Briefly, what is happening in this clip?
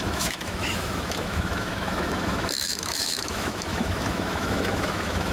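Wind noise on the microphone and choppy lake water splashing around a boat's stern, over the low steady hum of an outboard motor.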